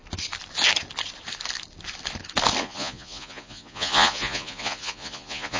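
Trading-card pack wrappers being torn open and crinkled while the cards are handled: a run of crinkling and rustling with louder crackling bursts about every one and a half seconds.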